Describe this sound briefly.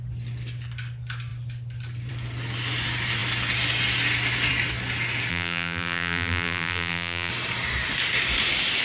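HO scale Thomas & Friends Edward model locomotive running on sectional track.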